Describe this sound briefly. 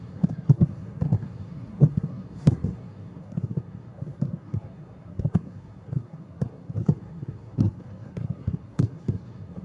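Footballs being kicked and struck during a training session.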